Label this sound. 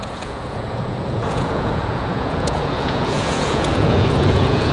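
traffic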